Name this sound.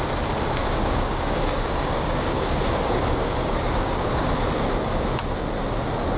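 traffic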